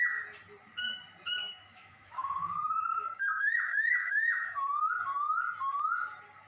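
A caged poksay hongkong laughingthrush calling in meow-like notes that slide up and down, mimicking a cat: a long note at the start, a few short ones, then a quick run of rising notes in the middle, trailing off into soft chips near the end.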